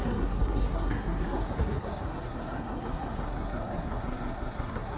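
Toy train's locomotive engine running: a steady mechanical noise with a heavy low rumble that eases about two seconds in.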